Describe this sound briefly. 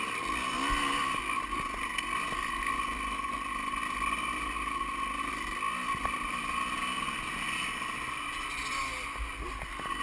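Honda CR250 two-stroke dirt bike engine heard from the rider's own bike, revving up and falling back again and again as it is ridden over the dirt track's jumps and turns.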